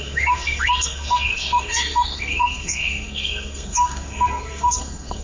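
An animal's call of short, evenly spaced "pop-pop-pop-pop" notes at one pitch, about two or three a second, in two runs with a pause between, over higher chirping and whistling of other birds.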